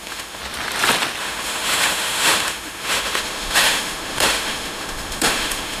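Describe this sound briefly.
Leafy undergrowth and dry twigs rustling as they are handled, with about six sharp snaps scattered through.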